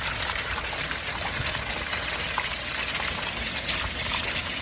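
Water pouring steadily from two pipe outlets and splashing onto the surface of a koi pond, with many small splashes and drips.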